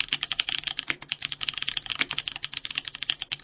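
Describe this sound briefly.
Continuous typing on a Dolumina65 custom mechanical keyboard with lubed Holychicky switches, a polycarbonate plate and GMK keycaps: a dense run of keystroke clacks, broken by a few short pauses.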